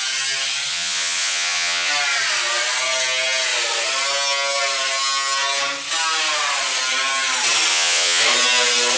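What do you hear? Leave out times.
Electric angle grinder with a thin cutoff wheel cutting through rusted sheet-steel cab corner and rocker panel. The motor's whine wavers up and down in pitch as the wheel bites into the metal.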